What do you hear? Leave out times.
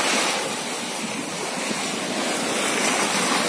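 Small waves washing and breaking in the shallows at the shoreline.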